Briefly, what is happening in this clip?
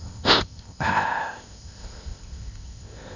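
A cyclist breathing hard, out of breath.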